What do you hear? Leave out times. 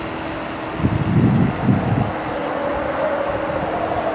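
Open-field sound at a cricket match with wind noise on the microphone.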